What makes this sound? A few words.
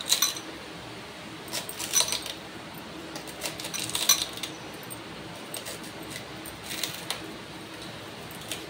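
knife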